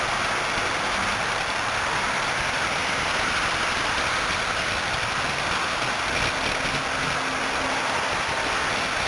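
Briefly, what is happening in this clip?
Steady rolling noise of an HO-scale model train running, picked up by a small camera riding on the layout's track: wheels on the rails and the train's motor.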